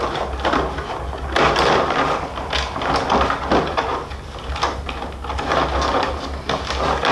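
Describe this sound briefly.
Rawhide lacing being pulled and worked loose through the back of a bison-skin frame drum, an irregular run of rubbing and scraping strokes of lace against dry rawhide, over a steady low hum.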